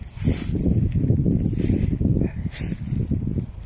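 Footsteps crunching and rustling through a thick layer of dry fallen leaves.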